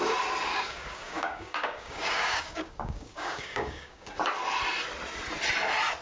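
Stanley No. 7 jointer plane taking three strokes along the edge of a cedar board, each a hiss of the iron shaving wood with light knocks between strokes. The edge is hollow, so the long sole rides the two high ends and the blade cuts only there, bringing the ends down toward the middle.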